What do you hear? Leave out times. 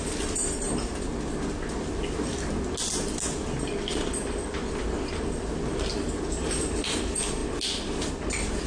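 A dog whining continuously, under scattered small clicks and smacks of people eating at a table.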